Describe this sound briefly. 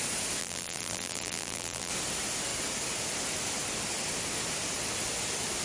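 Small forest waterfall cascading over rocks: a steady rush of water.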